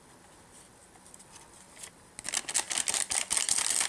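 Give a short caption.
Paper and foil wrapping being crinkled and unfolded by hand, in about six bursts of rustling and crackling with quiet pauses between.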